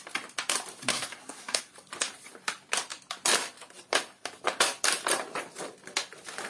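Clear plastic packaging crinkling and crackling as it is pulled open by hand and a card insert is slid out: a dense, irregular run of crackles.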